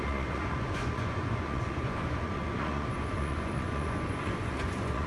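Steady rushing noise of commercial kitchen ventilation with a constant high whine running through it. A few faint clicks from a utensil scraping a stainless steel bowl.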